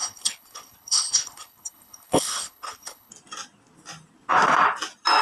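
Metal spoon clinking and scraping against a ceramic plate while eating yogurt with puffed rice, in short irregular clicks with a few louder knocks. Near the end the plate is set down on the table with a dull knock.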